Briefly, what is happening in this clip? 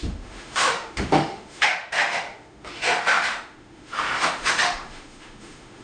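Steel trowel scraping thinset mortar across a hardened self-leveling underlayment floor as the mortar is keyed into it.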